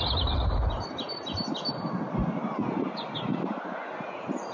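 A small bird chirping faintly in quick runs of short, high notes, mostly in the first couple of seconds, with a few more later. A low rumble of wind or handling sits under it near the start.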